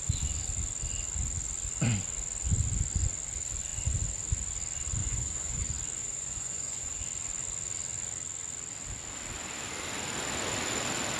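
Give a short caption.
Steady high-pitched insect drone over soft low knocks and rustles of hands handling fishing gear close by.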